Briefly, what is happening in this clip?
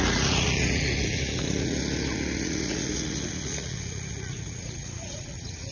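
Steady high-pitched insect drone with a few short bird chirps.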